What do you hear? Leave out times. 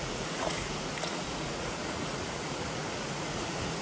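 Steady rush of a shallow rocky stream running.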